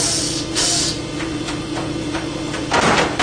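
Improvised percussion by a person: breathy hissing sounds, then a short quiet gap, then a quick run of sharp slaps or clicks starting about two and a half seconds in.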